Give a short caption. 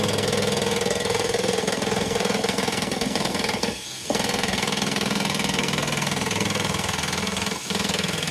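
Cordless drill driving a nibbler attachment, punching its way through the steel front guard panel to open a round hole out into an oval: a fast, steady mechanical chatter.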